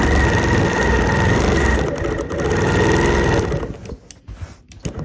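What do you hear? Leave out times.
Longarm quilting machine stitching steadily through the quilt layers.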